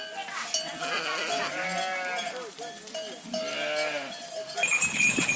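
Flock of sheep and lambs bleating, several calls in turn, with a steady bell-like tone among them. About four and a half seconds in, this gives way to a horse-drawn wooden cart: a run of quick knocks and clatter with a high steady ringing.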